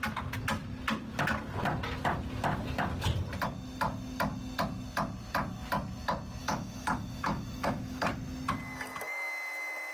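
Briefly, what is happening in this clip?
A hammer driving nails into wood framing.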